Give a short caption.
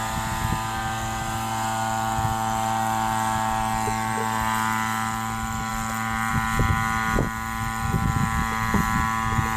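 Small engine of a backpack power sprayer running steadily at high speed, spraying mist over a rice crop.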